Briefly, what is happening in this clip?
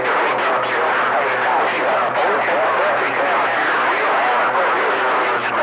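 CB radio receiver on channel 28 picking up distant stations over skip: garbled voices buried in heavy static and fading noise.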